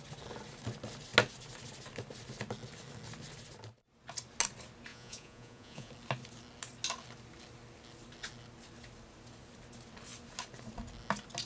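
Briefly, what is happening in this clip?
Hands rubbing and pressing leather onto glued board.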